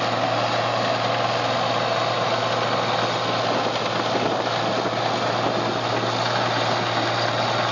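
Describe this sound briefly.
International crawler dozer's engine running steadily under load as it pushes earth with its blade.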